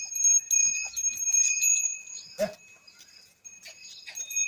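Small bells on bullocks' collars ringing and jingling as the animals are led along, with a brief low sound about two and a half seconds in.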